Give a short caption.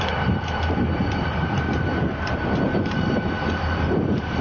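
Freight train rolling past: a steady low diesel rumble with a steady high whine over it, and many sharp clicks of wheels over rail joints.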